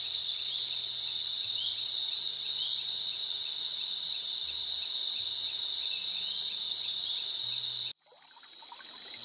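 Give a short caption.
A steady, high-pitched chorus of insects with a rapid pulse over a shallow stream trickling through forest.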